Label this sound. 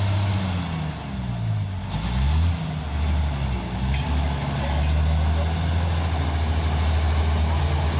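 truck engine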